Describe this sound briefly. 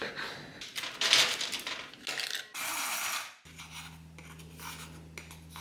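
Close-up kitchen handling sounds: a knife slicing through an orange on a wooden cutting board.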